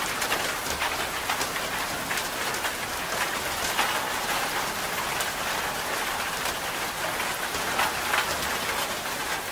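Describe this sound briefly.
Steady rain falling, with many individual drop hits standing out from the dense wash.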